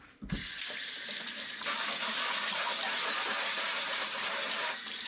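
Kitchen faucet running, its stream splashing on a metal rasp grater and into a stainless steel sink. The water comes on about half a second in, grows louder about two seconds in, and is shut off near the end.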